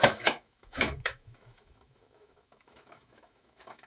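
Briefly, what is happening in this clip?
Toy doll kitchen pieces being pushed and worked into a tight slot by hand: a run of short scrapes, clicks and knocks.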